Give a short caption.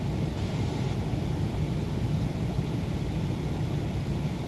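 Cabin noise of a Boeing 767 in cruise at 34,000 feet: a steady, low rush of airflow and the twin turbofan engines.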